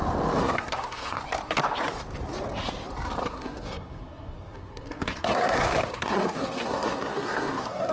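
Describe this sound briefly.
Skateboard wheels rolling over pavement and concrete, with sharp clacks of the board popping and landing, in several short takes that cut off abruptly.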